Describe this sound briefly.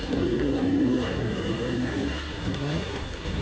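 Off-road dirt bike engine on a slow, rocky trail ride, repeatedly revving up and dropping back as the throttle is worked over the obstacles.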